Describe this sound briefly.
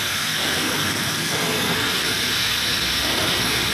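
Vacuum frying machine running: a loud, steady hiss.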